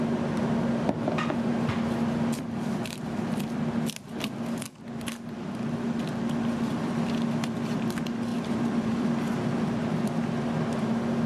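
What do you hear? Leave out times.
A large knife cutting and cracking through a lobster's shell on a cutting board, with scattered sharp cracks and knocks, over a steady low kitchen hum.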